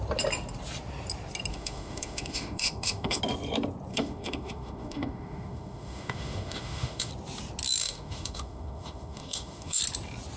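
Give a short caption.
Ratchet clicking in repeated strokes.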